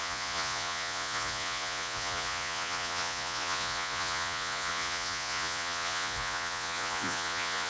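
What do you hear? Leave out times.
Keema and pasta shells sizzling in a frying pan as they are stirred with a wooden spatula, a steady crackling hiss.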